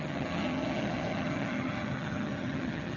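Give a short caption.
Paramotor trike engine and propeller running at full power on takeoff. Its drone wavers in pitch and fades as it climbs away.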